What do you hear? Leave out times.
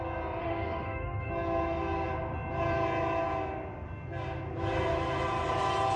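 A railroad crossing bell rings steadily while an approaching freight locomotive sounds its horn in a series of long blasts.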